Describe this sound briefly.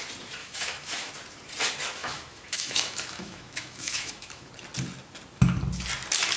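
Kitchen dishes and utensils being handled.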